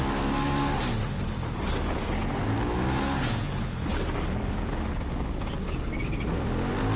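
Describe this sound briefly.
Side-by-side UTV engine racing on a dirt track, heard from on board: the pitch climbs and drops again and again as the throttle opens and closes, over heavy wind and dirt noise. Sharp ticks are scattered throughout.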